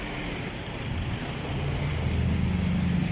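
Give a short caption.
Street traffic.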